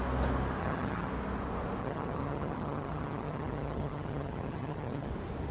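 Road traffic noise with a low engine rumble, swelling about half a second in as a vehicle passes and then easing back to a steady traffic hum.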